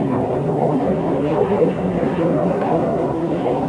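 A dense, steady rattling rumble, like a heavy steel-and-concrete structure shaking, added to the archive film of the twisting bridge deck.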